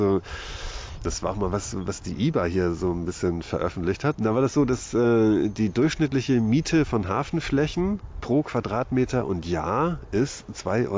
Wem gehört das Land? Was ist sein Preis? Die Besitzverhältnisse im Hafen.
Hamburg, Germany